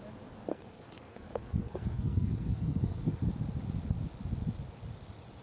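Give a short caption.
Late-summer insects.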